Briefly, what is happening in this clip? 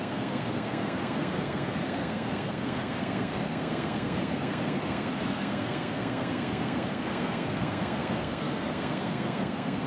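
Steady, unbroken rush of flowing water.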